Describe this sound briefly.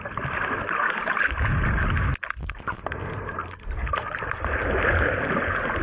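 Muffled underwater sound of water rushing and gurgling around a camera held underwater by a swimmer, with uneven low rumbles.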